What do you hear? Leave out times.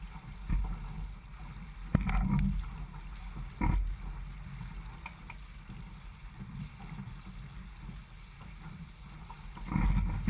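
Laser 4000 sailing dinghy's hull moving through light chop: a steady rush of water along the hull.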